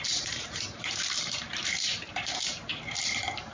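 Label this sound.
dog toy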